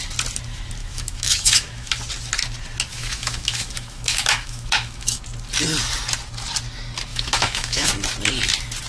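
Stiff clear plastic packaging crinkling and crackling as it is handled and worked open, in irregular sharp crackles, over a low steady hum.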